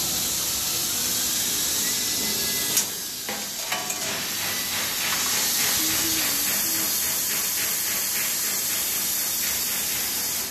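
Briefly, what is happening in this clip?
CNC plasma torch cutting a round steel tube turned on a rotary axis.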